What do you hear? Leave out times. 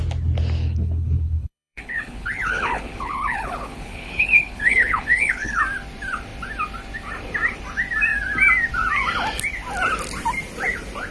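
Newborn Jack Russell terrier puppies squeaking and whimpering.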